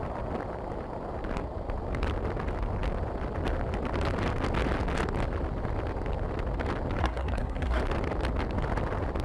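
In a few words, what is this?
wind noise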